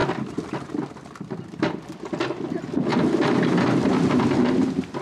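A cartload of freshly dug potatoes tumbling out of a tipped homemade tip-up cart onto a heap: a dense rumbling clatter of potatoes knocking on each other and on the cart bed. Two sharp knocks come near the middle, the clatter swells louder in the second half, and it dies away near the end.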